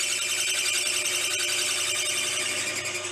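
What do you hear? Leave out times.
Small metal lathe starting up and running steadily, its tool facing off a very hard workpiece.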